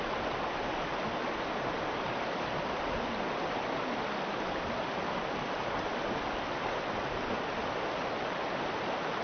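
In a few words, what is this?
stream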